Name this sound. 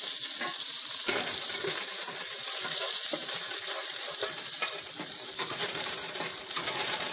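frying pan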